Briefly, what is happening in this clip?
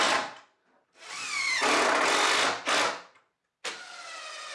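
Cordless drill driving screws into timber mezzanine joists: a few quick trigger blips.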